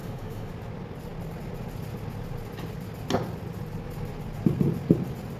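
DC gear motor being handled and set down on its side on a wooden bench: one knock just past the middle, then a quick run of three knocks near the end, over a steady low hum.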